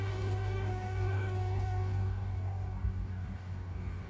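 Mazda 1800's 1.8-litre four-cylinder engine and road noise heard from inside the cabin while cruising at speed, a steady drone. The engine note eases slightly about three seconds in.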